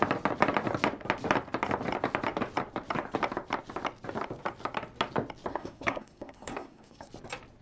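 Several cooks slicing onions with chef's knives on a wooden table: a fast, uneven clatter of blade strokes on the board, many strikes a second, growing sparser near the end.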